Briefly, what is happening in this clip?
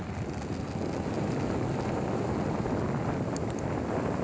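Electric skateboard riding at speed.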